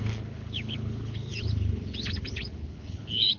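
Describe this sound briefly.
Tledekan laut (a blue flycatcher) giving scattered short whistled notes and quick up-and-down chirps.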